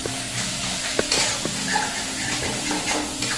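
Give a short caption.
Metal spatula stirring and scraping a thick onion-tomato spice masala frying in a steel kadai: a steady sizzle with scattered sharp scrapes against the pan, under a steady low hum.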